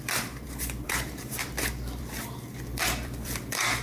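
A deck of tarot cards being shuffled by hand: a string of short, irregular card slaps and riffles, the two loudest about two and a half seconds in and just before the end.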